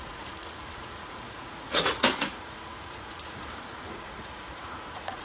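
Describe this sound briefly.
Acid fizzing faintly on a porous rock, releasing gas, which marks a carbonate rock.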